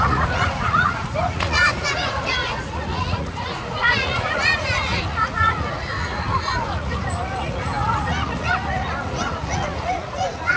Smochowice, Poznan, at Kierskie lake - beach
people relaxing on a small beach enjoying their time at lake in a scorching sun.